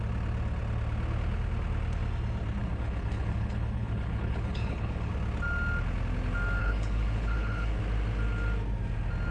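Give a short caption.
Diesel engine of heavy equipment running steadily.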